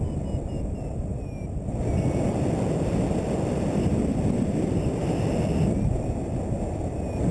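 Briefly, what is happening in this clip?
Loud wind noise on the camera microphone from the airflow of a paraglider in flight, rising and easing unevenly.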